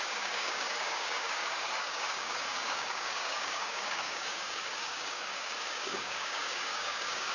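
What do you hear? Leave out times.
Tinplate O-scale model trains running on metal track: a steady rattling rumble of wheels.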